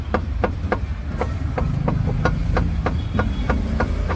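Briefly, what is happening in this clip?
Cleaver chopping meat on a wooden block.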